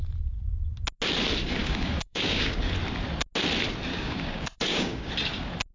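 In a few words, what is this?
rifle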